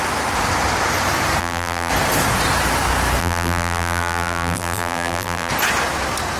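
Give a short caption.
City street traffic at night, a steady hum of road noise.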